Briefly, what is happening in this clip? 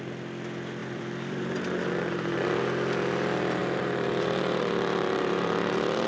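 Twin-cylinder pulling garden tractor engine running hard under load as it drags the weight sled down the track.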